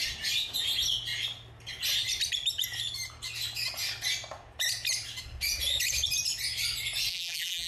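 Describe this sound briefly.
Lovebirds chattering.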